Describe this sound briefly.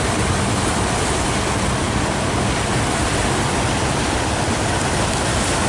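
Rough sea surf: waves breaking and washing up the beach in a steady rush of water noise that swells a little now and then.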